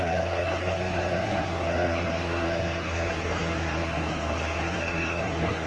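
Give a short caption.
Caterpillar D6G crawler bulldozer's diesel engine running under load as it pushes dirt.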